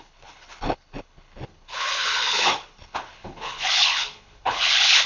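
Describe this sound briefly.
Hand sanding a dried coat of filler on plasterboard walls.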